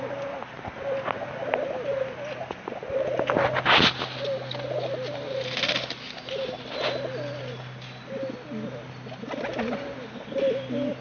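Domestic pigeons cooing over and over, with scattered light clicks and one sharp knock about three and a half seconds in; the cooing stops a second or so before the end.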